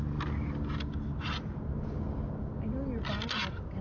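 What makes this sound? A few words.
car engine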